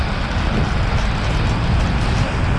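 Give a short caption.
Wind buffeting the camera's microphone: a steady low rumble, with faint scattered ticks of rain striking the camera.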